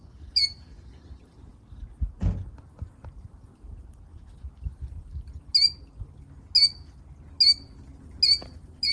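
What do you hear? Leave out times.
A small shorebird calls with short, sharp high chirps.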